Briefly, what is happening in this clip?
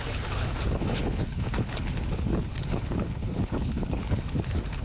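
Mountain bike descending a rough dirt and rock trail, with wind buffeting the camera microphone in a steady low rumble. Tyre noise and constant rattling clicks from the bike run through it.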